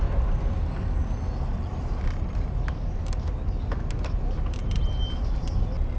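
Wind rumbling on the microphone of a bicycle rider's action camera while riding, with city road traffic behind it and scattered short clicks and taps.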